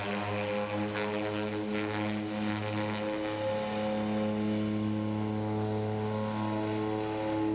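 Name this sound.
seaplane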